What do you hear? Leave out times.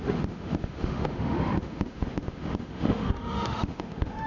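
Aerial fireworks display: a rapid, dense run of bangs and crackling from shells bursting one after another.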